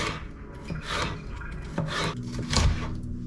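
Kitchen knife slicing through a tomato and then a red bell pepper on a plastic cutting board: a series of rasping cuts, one every half second to second.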